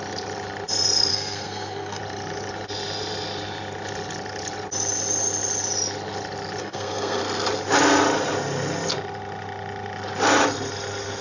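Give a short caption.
Light clicks and knocks from an aluminium plate being handled.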